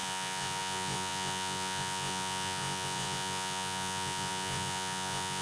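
Tormach 1100 CNC mill spindle running steadily at 10,000 RPM as the end mill takes a light finishing pass to remove burrs from the part's edge: a steady low hum with a thin high whine over a constant hiss.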